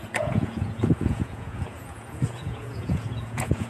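Irregular low thumps and knocks with a few sharp clicks: footfalls and handling noise on a handheld phone's microphone carried on foot.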